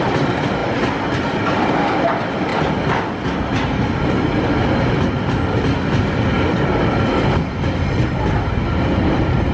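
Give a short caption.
Container flat wagons of a Tasrail freight train rolling past close by: a steady rumble of steel wheels with repeated clicks over the rail joints and faint steady high ringing tones running through it.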